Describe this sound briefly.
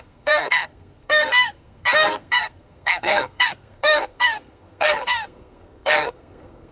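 A flock of taiga bean geese honking in flight.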